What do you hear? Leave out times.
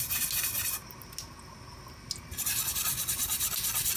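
A rusty steel knife blade being scrubbed wet with an abrasive to take off the rust.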